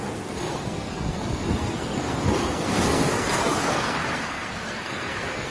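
Sea waves breaking around boulders and washing up over a pebble beach. A surge swells about two seconds in, peaks around three seconds, then ebbs away.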